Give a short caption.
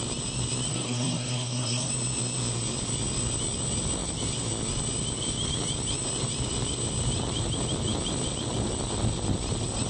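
Quadcopter's brushless motors and propellers buzzing steadily in flight, heard close up from a phone strapped to the frame. The faint tones in the buzz waver a little in pitch.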